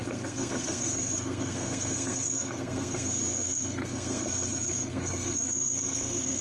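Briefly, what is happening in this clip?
Metal lathe running steadily while its tool bit chamfers the outer edge of a spinning metal cap.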